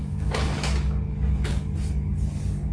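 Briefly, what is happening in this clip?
Scattered light clicks and taps of kitchen utensils and containers being handled while cornflour is added to marinating chicken, over a steady low hum.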